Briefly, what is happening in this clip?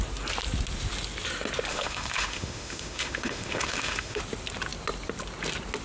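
Hot water sloshing and splashing in a metal wok as a wooden ladle scoops it over a crocodile carcass.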